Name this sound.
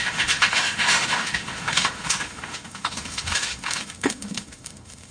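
charcoal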